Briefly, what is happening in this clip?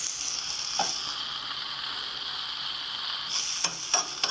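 Flaked saltfish and onions sizzling in hot oil in a frying pan, steadily.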